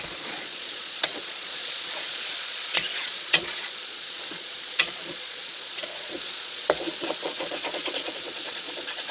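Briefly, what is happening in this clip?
Meat and vegetables sizzling steadily in a large plow-disc paella pan, while a utensil scrapes and taps the pan bottom in irregular clicks, stirring and loosening the browned bits stuck to the base.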